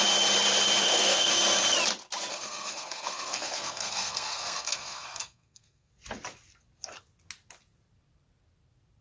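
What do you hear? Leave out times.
DeWalt cordless drill running a diamond bit into a glass chandelier arm, grinding the glass.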